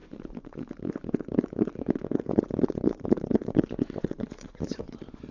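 Fingertips tapping quickly on a brown leather-covered zippered hard case held close to the microphone, giving a dense run of dull, muffled knocks that builds up about a second in.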